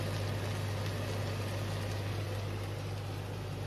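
Mixed vegetables sizzling in a nonstick frying pan on an induction hob, an even steady frying hiss over a steady low hum.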